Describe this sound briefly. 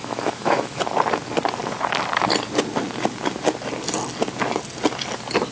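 A person chewing food with the mouth closed.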